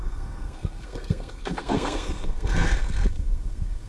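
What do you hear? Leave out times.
Water lapping and splashing around a kayak while a hooked fish is fought on rod and reel.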